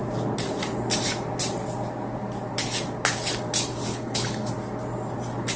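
A deck of tarot cards being shuffled by hand: a run of short, irregular flicks and slaps, over a steady low hum.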